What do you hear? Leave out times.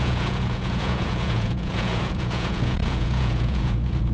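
Heavy rain and strong storm wind battering a moving car, heard from inside the cabin through the dashcam: a dense rush of rain hitting the car, with a deep low rumble that swells and fades several times.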